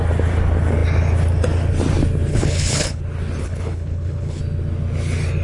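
Canvas swag and its bedroll rustling and scuffing as they are rolled up and pressed flat by hand, loudest a little before three seconds in, over a steady low hum.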